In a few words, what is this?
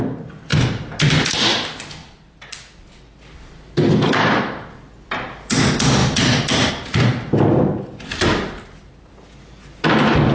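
hammer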